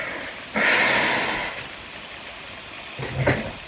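A person blowing hard through a wet terry towel soaked with makeup remover to whip it into foam: one rushing blow starting about a second in and lasting about a second, then a short breath near the end.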